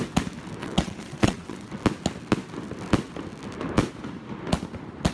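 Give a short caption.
Fireworks going off in a rapid string.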